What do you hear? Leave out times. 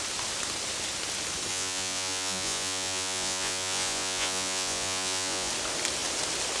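Steady rain falling in a forest: an even hiss with a few single drops ticking now and then.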